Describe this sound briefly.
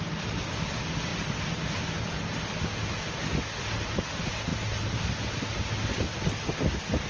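Motorboat under way at speed: a steady motor hum under the rush of churning wake water, with wind buffeting the microphone.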